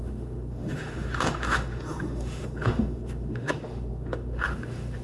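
Eating at a table with a fork and plate: about half a dozen sharp clicks and taps at irregular moments.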